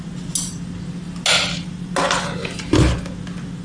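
A plastic food-storage lid being handled and pressed onto a plastic container. There is a faint click, then three short plastic clatters and scrapes about a second apart, the last with a dull knock.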